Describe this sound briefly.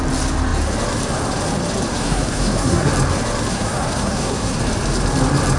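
Food frying on a flat griddle, a steady sizzle over a low rumble.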